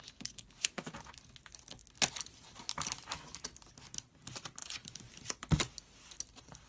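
Box cutter slicing through packing tape and cardboard along the edge of a shipping box, a string of short, irregular scratches and ticks with a few louder snaps.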